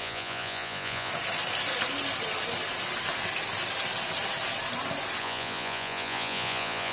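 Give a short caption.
Battered chicken pieces deep-frying in hot oil in a pan.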